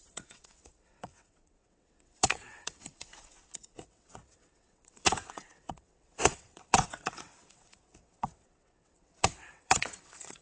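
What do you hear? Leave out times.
Frozen firewood being split into kindling.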